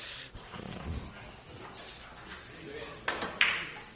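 A cue tip striking the cue ball about three seconds in, followed a moment later by a sharp, louder click of ball against ball on a carom billiards table.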